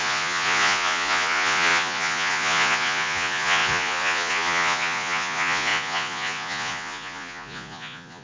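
Large audience applauding, a dense steady clatter of many hands clapping that dies away over the last couple of seconds.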